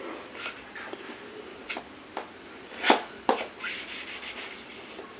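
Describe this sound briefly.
Marker pen scratching and tapping on a child's plastic drawing board in short, scattered strokes.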